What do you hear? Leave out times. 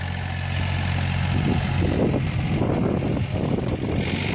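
Yanmar three-cylinder diesel engine of a small tracked utility carrier running at a steady speed.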